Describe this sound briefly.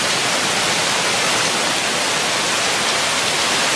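Heavy hurricane rain falling on asphalt pavement: a steady, even hiss.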